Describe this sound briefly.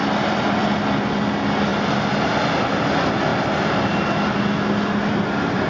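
Volvo EC950F crawler excavator working, its large diesel engine running steadily under load with a constant low drone as the boom and bucket dig into soil.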